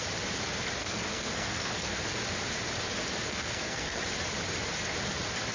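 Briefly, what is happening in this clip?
Heavy rain mixed with small hail falling steadily, an even, unbroken hiss of drops pelting the yard.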